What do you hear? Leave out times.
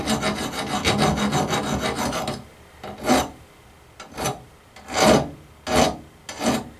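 Ratchet wrench clicking as a bolt is worked on an evaporator fan motor mount.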